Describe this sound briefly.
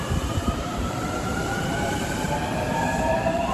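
Osaka Metro 30000A series subway train pulling out and accelerating. Its Hitachi IGBT VVVF inverter gives several layered whines that climb steadily in pitch, over a growing rumble of wheels on rail.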